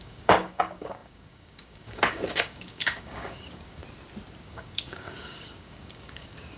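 Tableware being handled: a few sharp knocks and scrapes of a shot glass, a ceramic rice bowl and a wooden spoon against a pot. The loudest comes about half a second in, then a cluster of clatters around two to three seconds in, and fainter ones later.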